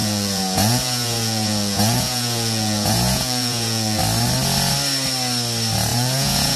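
Suzuki Tornado GS two-stroke motorcycle engine revving through a stainless steel racing exhaust. It gives repeated short throttle blips, about one a second, each rising sharply in pitch and falling back to a fast idle.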